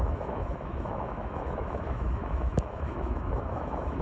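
Steady low rumble of a vehicle's engine and tyres, heard from inside the cabin while driving, with a single sharp knock about two and a half seconds in.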